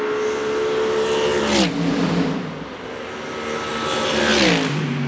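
Two Mercedes-AMG GT3 Evo race cars with naturally aspirated V8s pass one after the other at full speed. Each engine note holds a steady pitch as the car approaches, then drops sharply as it goes by: the first about one and a half seconds in, the second about three seconds later.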